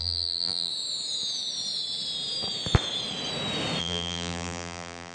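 Whistling fireworks: several shrill whistles start together and slide slowly down in pitch, with a few sharp pops and crackles, the loudest about three seconds in. The whistling fades out near the end.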